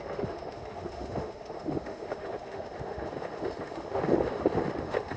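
Go-kart running, heard from the rider's seat: an uneven, rumbling noise that grows louder about four seconds in.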